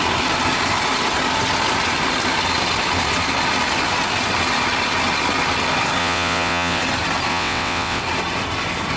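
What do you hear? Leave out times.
Indo Farm tractor's diesel engine running steadily under load as it pulls a belt-driven soil and stone implement through stony ground. A dense, even clatter and rush of noise from the working machine sits over the engine throughout.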